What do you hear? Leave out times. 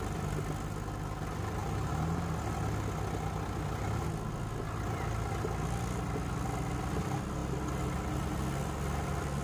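Vehicle engine running.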